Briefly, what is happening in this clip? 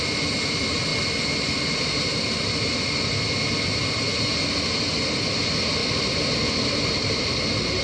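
Yak-42 airliner's three rear-mounted Lotarev D-36 turbofans at takeoff thrust, heard from inside the cabin.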